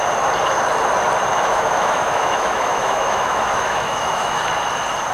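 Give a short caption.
Steady night insect chorus, a thin unbroken high-pitched trill, over an even hiss.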